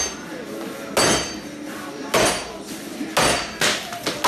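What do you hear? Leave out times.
Racing axe chopping a tulip poplar log in an underhand chop.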